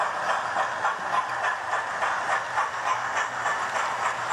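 Model railway trains running on the track: a steady rattle of wheels and motors with rhythmic clicking about three times a second as the wheels pass over the rail joints.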